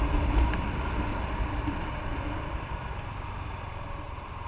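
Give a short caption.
Motorcycle riding at road speed: a steady low rumble with a held engine tone over wind and road noise.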